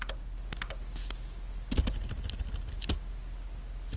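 Computer keyboard typing: irregular key clicks, with a couple of harder strokes about two and three seconds in, over a low steady hum.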